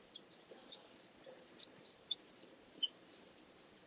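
Marker tip squeaking on a glass lightboard while words are written: a faint, irregular run of about a dozen short, high squeaks.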